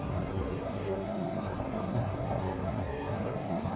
Venedig, Italien - Venice Biennale - Australian Pavillion
At the Venice Biennale 2022 inside the Australian Pavillion - the sound of a a live performed guitar drone. The work DESASTRES is an experimental noise project that synchronises sound with image. The work takes the form of a durational solo performance as installation. Marco Fusinato will be performing during the opening hours of the Biennale – a total of two hundred days. Fusinato will perform live in the Pavilion using an electric guitar as a signal generator into mass amplification to improvise slabs of noise, saturated feedback, and discordant intensities that trigger a deluge of images onto a freestanding floor-to-ceiling LED wall.
international ambiences
soundscapes and art enviroments